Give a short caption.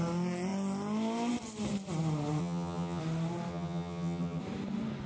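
Rally car engines at full throttle through a hairpin.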